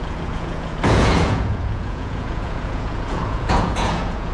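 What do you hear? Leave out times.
Street traffic: vehicles running past with a steady low engine rumble.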